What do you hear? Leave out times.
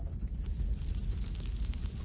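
A red liquid sizzling and crackling steadily as it heats in a small steel pan on a miniature stove.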